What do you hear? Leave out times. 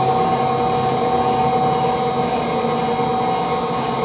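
TBM RC 800 vegetable cutting machine running with an empty bowl: its electric gear motors drive the feeder disc and the knife disc against each other. It gives a steady hum and whine with several constant tones, even throughout.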